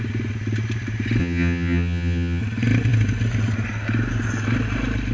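BSE 140cc pit bike's single-cylinder four-stroke engine running at a steady, low speed as the bike rolls along, with light clatter from gravel under the tyres.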